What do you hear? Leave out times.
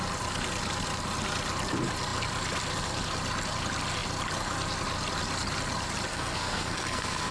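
Outboard motor running steadily at trolling speed, with water washing along the hull.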